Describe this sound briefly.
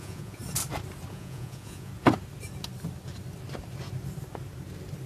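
Irregular light clicks and knocks over a low steady hum.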